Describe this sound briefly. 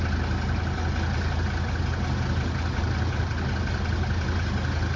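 Motorboat engine running steadily at slow speed, heard from on board.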